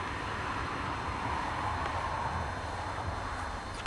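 Steady outdoor background noise, with no distinct event.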